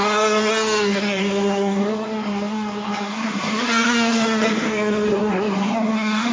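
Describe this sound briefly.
Bilcross cars' engines running hard and revving, their pitch rising and falling.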